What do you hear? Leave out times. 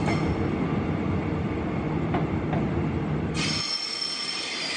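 Electric commuter train running through a station: a heavy rumble of wheels on rail with high-pitched wheel squeal.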